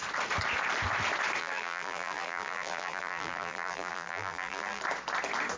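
Audience applauding, many hands clapping at once, starting suddenly and thinning out near the end.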